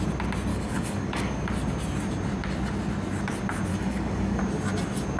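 Chalk writing on a chalkboard: a string of irregular short taps and scrapes as each letter is formed, over a steady low room hum.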